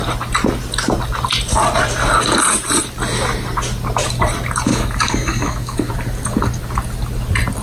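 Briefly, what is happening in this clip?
Chimpanzee biting into and chewing a mini watermelon's flesh and rind: crunching in irregular bursts, with quieter stretches between.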